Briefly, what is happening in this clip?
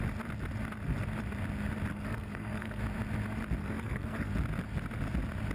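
Inboard hydroplane engine of a 2.5 Liter Stock class race boat running steadily under power, heard from a camera on its deck, with hull, water and wind noise mixed in.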